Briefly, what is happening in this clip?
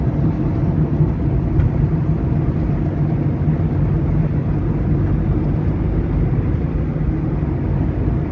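Maruti 800's small three-cylinder petrol engine and road noise heard from inside the cabin while cruising, steady throughout.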